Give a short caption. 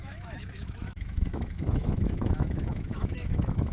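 Indistinct voices of people over a loud, rumbling noise that goes on throughout.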